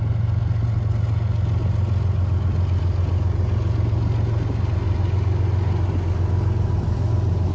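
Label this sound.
diesel locomotive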